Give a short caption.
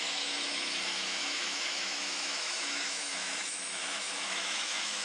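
Light super stock pulling tractor's turbocharged diesel engine running flat out as it drags the weight-transfer sled, a loud, steady, high-pitched scream.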